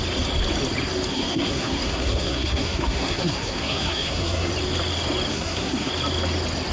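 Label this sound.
insect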